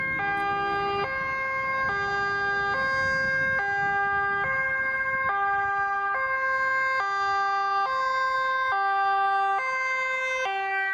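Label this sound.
ambulance siren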